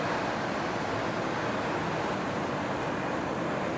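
Twin-engine widebody jet airliner climbing out overhead, its engines giving a steady, even roar.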